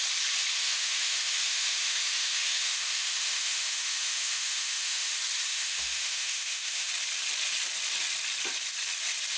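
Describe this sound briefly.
Whole fish frying in hot oil in a pan, a steady sizzle.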